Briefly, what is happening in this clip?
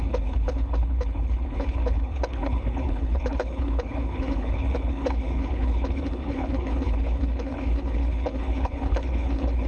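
Steady low rumble of wind and road noise on a camera riding on a moving bicycle, with frequent small rattles and clicks from the mount and frame over the lane surface.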